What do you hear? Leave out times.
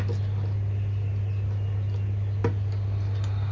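Small plastic building bricks being handled and snapped together.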